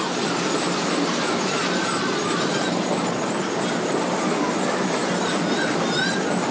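Steady rumble of a vintage fairground carousel in motion, heard from on board the turning ride, with faint short high squeals now and then.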